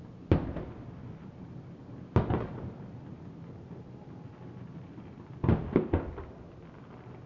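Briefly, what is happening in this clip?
Aerial firework shells bursting, about ten echoing booms at uneven intervals.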